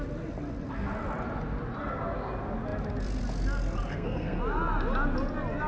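Busy city street ambience: passers-by talking indistinctly over a steady low traffic hum, with a brief hiss about three seconds in.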